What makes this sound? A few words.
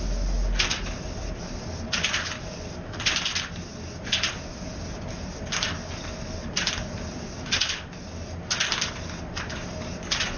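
spray can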